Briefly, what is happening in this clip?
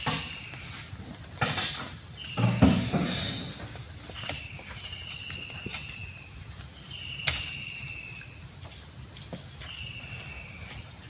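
Insects droning steadily and high-pitched.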